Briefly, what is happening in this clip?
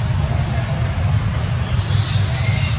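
Outdoor background noise: a steady low rumble.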